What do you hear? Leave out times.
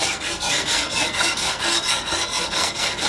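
Diamond sharpening plate, on its finer side, rubbed back and forth by hand across the steel bevel of a hewing hatchet, honing the edge after a burr has been raised: a continuous scraping rasp.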